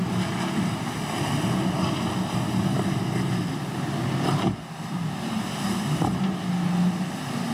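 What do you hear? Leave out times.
Motorboat engines running steadily over a haze of rushing water and wind noise.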